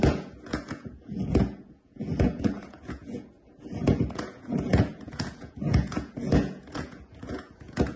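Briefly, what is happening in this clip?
GAN Megaminx being turned one-handed: quick, irregular plastic clicking and clacking as its faces are twisted, with two short pauses.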